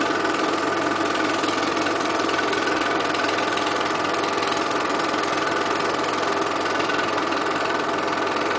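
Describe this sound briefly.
Home-movie film projector running with a steady, even mechanical whir.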